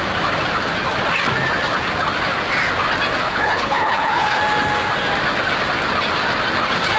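A large flock of chickens clucking all at once in a dense, overlapping din. One or two long, drawn-out calls stand out around the middle.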